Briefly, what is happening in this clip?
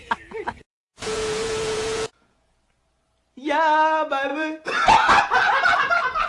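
Rapid, repeated bursts of laughter.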